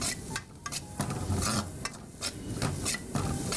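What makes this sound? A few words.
spoon stirring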